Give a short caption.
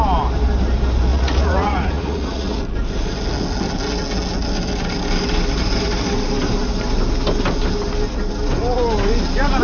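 Boat motor running steadily under way over choppy sea, with water and wind noise.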